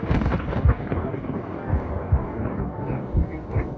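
A sudden loud crackling rumble at the start that dies away over a second or two into a low steady rumble.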